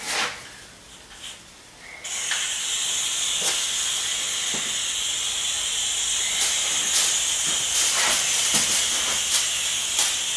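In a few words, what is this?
aerosol spray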